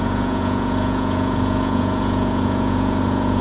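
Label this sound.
air compressor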